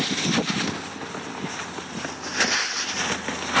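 Rushing, crackling noise of a car driving over a snow-covered road, picked up through an open window, with wind buffeting the microphone.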